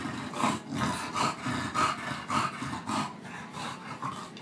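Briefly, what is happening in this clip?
A Boston terrier and a bulldog play-fighting.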